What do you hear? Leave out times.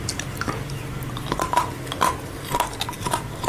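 Close-miked chewing of crunchy fried fast food, mukbang style.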